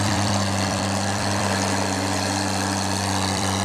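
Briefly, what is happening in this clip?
Oliver farm tractor's engine running hard at steady high revs as it pulls a weight-transfer sled.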